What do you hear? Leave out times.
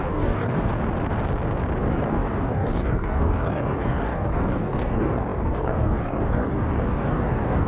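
Steady wind rumble buffeting a moving GoPro's microphone, with a few faint brief ticks through it.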